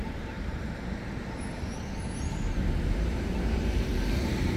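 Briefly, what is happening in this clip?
Street traffic driving past.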